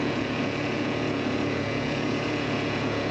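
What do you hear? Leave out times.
Quad bike (ATV) engine running steadily at an even cruising speed while being ridden, heard close up from the rider's seat.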